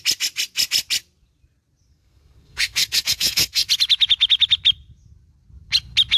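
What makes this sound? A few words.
bulbul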